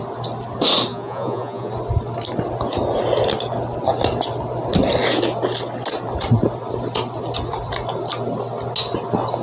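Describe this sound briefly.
Metal spoon clinking and scraping against a glass jar and a ceramic plate while scooping a topping onto slices of unripe green mango, with crunchy bites and chewing between.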